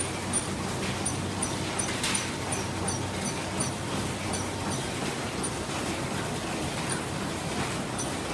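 Ham sausage machine running: a steady mechanical hum with light, high ticks repeating every half second or so and an occasional louder click.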